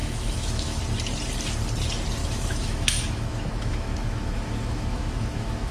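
Water from a hose splashing over a bicycle's rear cassette and derailleur and onto a wet tiled floor, with one sharp knock about two and a half seconds in.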